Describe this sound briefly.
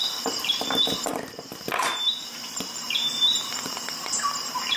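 A steady high-pitched insect chorus, with scattered light clicks and taps throughout.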